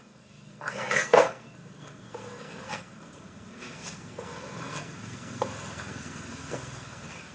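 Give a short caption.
Hand-work noises on a wooden cabinet door: scattered taps, clicks and knocks as the door and small tools are handled, with some rubbing.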